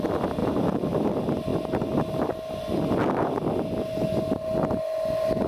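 Wood-gas-fuelled pickup truck running, with a steady whine over a rough rumble and wind buffeting the microphone; the whine drops out briefly about two and a half seconds in.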